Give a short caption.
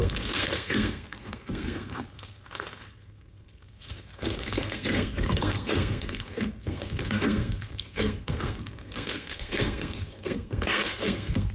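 Hands kneading, squeezing and folding a large lump of thick clay-mixed slime, giving a rapid run of wet squelches, clicks and crackles from trapped air.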